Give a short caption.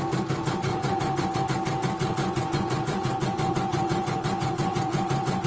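CNY portable embroidery machine stitching a test design, the needle running in a rapid, even rhythm over a steady motor whine.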